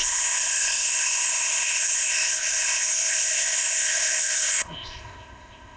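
Cordless drill spinning an abrasive grinding point inside the rusty steel socket of a garden spade, grinding off rust with a steady high whine. The whine stops abruptly about four and a half seconds in, leaving quieter background with a couple of short bird chirps.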